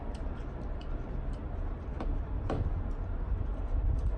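Light clicks and taps of a metal fork against a glass salad bowl while eating, with one sharper click a little under two and a half seconds in.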